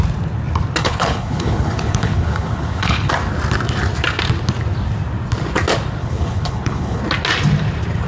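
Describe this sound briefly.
Skateboard wheels rolling on concrete with a steady low rumble, broken by several sharp clacks of the board hitting the concrete ledge and steps.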